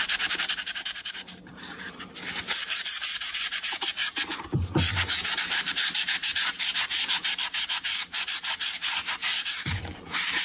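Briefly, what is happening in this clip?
A towel rubbing briskly back and forth over the white rubber wedge sole of a leather boot, wiping off suds and water.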